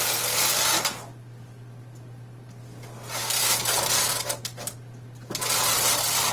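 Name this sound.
knitting machine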